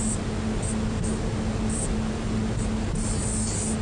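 Marker pen drawing on a whiteboard: a series of short, faint strokes, the longest near the end, as a stick figure is drawn.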